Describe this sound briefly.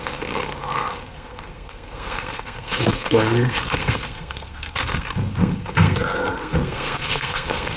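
Cardboard LP record sleeves sliding and rubbing against one another as they are flipped through in a plastic bin: a series of short papery swishes with a few sharp knocks.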